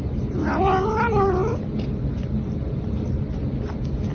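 A domestic cat giving one soft, wavering meow about a second in, lasting about a second.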